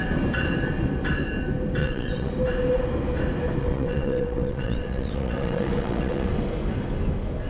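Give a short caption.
GO Transit commuter train running on the rails.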